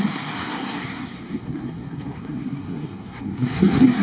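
Jeep Grand Cherokee (WJ) stuck in swamp mud: its engine revs as the tyres spin and churn through mud and water, digging the wheels in. The revs are louder at the start, ease off, then pick up again about four seconds in.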